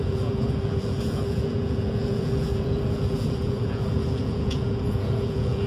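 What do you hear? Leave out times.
A high-speed passenger ferry's engines running at a steady drone with a constant hum, heard from on board under way.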